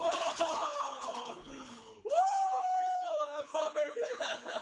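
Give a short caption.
Excited shouting and yelling from two men.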